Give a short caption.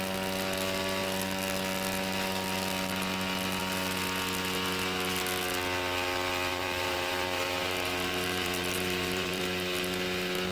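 Sig Kadet Senior RC model airplane's engine running steadily in flight, heard close-up from on the airframe.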